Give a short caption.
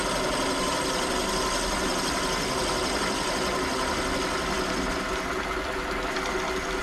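WM210V variable-speed bench lathe running steadily, its motor and drive giving a constant mechanical hum with a few steady tones.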